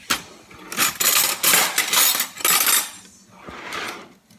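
Metal cutlery clattering and jingling as kitchen drawers are opened and the silverware is rummaged through, with a sharp click just after the start and a dense run of clinks in the middle, fading to faint rustling near the end.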